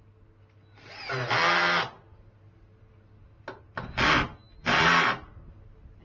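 Power drill run in three short bursts: one of about a second, then two shorter ones close together. The motor whine rises as it spins up at the first.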